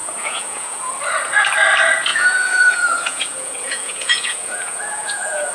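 A rooster crowing about a second in, a call of about two seconds ending on a held note, with a fainter crow near the end. A sharp click about four seconds in.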